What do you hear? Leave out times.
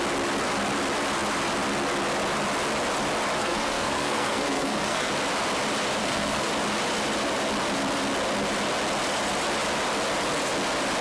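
LCAC hovercraft running, with its gas turbines, shrouded propellers and lift fans giving a steady loud rushing noise, mixed with air-cushion spray hissing off the water.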